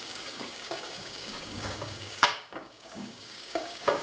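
Thick mole sauce simmering in a cast-iron skillet: a steady sizzle with scattered sharp pops as thick bubbles burst and spatter. The loudest pop comes about two seconds in, and a few more come near the end.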